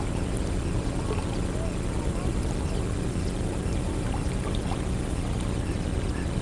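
Calm river water trickling and lapping around an inflatable kayak, over a steady low rumble, with a few faint short ticks and chirps.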